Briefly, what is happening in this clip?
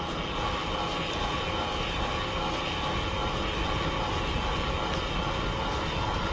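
Mountain bike rolling fast down a paved lane: wind rushing over the helmet-mounted camera's microphone, with the steady hum of tyres on asphalt.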